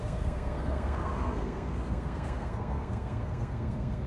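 Steady outdoor background noise, mostly a low rumble, with no distinct events.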